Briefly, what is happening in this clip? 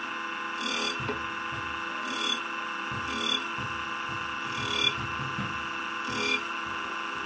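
Wood lathe running with a steady motor hum while a chisel cuts grooves into the spinning wooden cylinder.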